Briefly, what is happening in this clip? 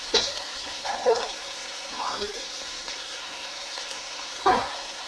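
Onion and ginger-garlic-green-chilli paste frying in oil in an aluminium pot.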